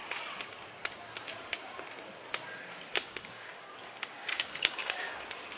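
Small wood fire crackling under a covered cooking pot: faint, irregular sharp snaps, thickest about four and a half to five seconds in.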